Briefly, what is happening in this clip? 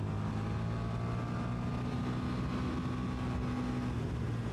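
Motorcycle engine and wind noise heard from the rider's position while cruising at steady speed. First comes the KTM 690 SMC R's single-cylinder.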